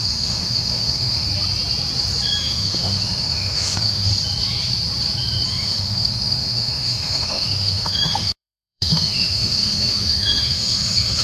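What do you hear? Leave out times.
Steady, high-pitched drone of an insect chorus in forest.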